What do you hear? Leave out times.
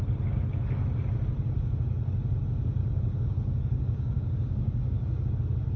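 Steady low vehicle rumble, with no distinct knocks or horns.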